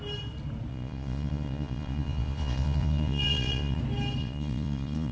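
A motor vehicle going by, its engine rumbling and swelling to its loudest about three seconds in before easing off. A vehicle horn toots briefly near the start and again for about half a second in the middle.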